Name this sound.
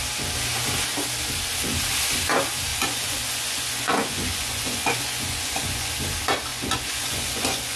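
wok stir-frying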